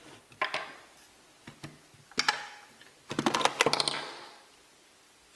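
Plastic LEGO Duplo bricks clicking and clattering as they are pulled off the boat and set down on a table, in several separate clicks with a busier clatter a little past the middle.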